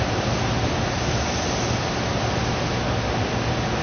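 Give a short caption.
Steady rushing noise with a low, even hum underneath, like a fan or air-handling unit running.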